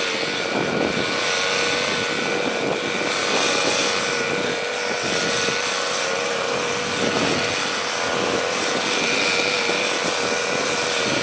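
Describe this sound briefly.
Jet airliner engines heard from beside the runway. First a distant jet climbs away after take-off with a steady whine.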